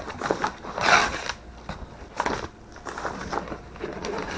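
Padded paper mailers rustling and crinkling as they are handled and lifted out of a cardboard box, with a few light knocks; the loudest rustle comes about a second in.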